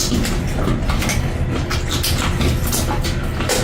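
Eating by hand: chewing, lip smacks and fingers mixing curry-soaked rice on a steel plate, heard as a scatter of small irregular wet clicks.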